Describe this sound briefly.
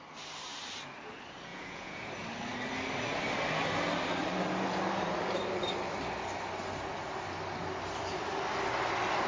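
Trolleybuses running, electric traction motor whines gliding up and down in pitch over road noise.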